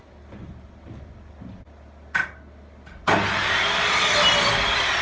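Light handling of timber and a sharp knock, then about three seconds in a power saw starts suddenly and runs loud, cutting through a timber batten offcut.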